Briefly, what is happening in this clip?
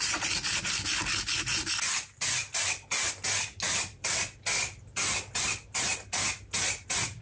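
Aerosol spray can hissing as blue paint is sprayed onto a metal crank handle.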